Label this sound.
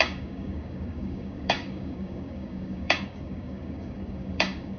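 tapping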